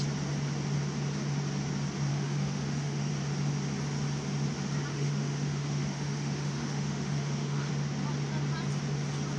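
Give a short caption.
Jet airliner engines at takeoff thrust during the takeoff roll, heard from inside the cabin: a loud, steady roar with a strong low hum underneath.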